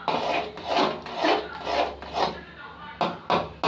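A slotted metal spatula scraping round an aluminium kadai as it stirs a wet coconut-and-sugar mixture. The strokes come about two a second, with a short pause just before the last few.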